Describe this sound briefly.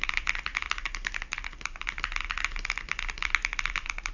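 Typing on an Akko ACR Pro Alice Plus mechanical keyboard with an aluminum plate, plate foam and tempest tape mod.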